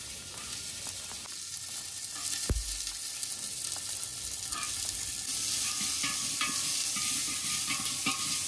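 Sliced onions sizzling as they fry in hot oil with whole spices, stirred, with scattered clicks of the spoon against the pot. A single sharp knock about two and a half seconds in.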